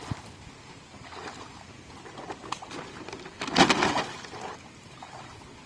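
Pond water sloshing and splashing around people wading chest-deep, with one louder burst of splashing about three and a half seconds in.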